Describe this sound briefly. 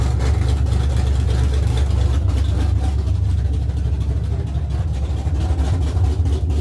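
1976 Chevrolet Camaro's engine running steadily with a deep, low rumble, on its first run after sitting about ten years.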